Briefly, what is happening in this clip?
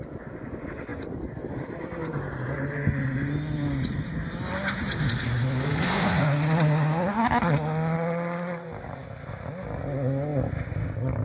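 Ford Fiesta rally car's engine revving hard and falling back repeatedly, the pitch swinging up and down through the gears as it drives a gravel stage. It is loudest as it passes close.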